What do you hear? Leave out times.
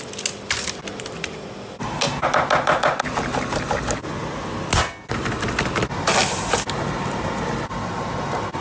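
A few light clicks.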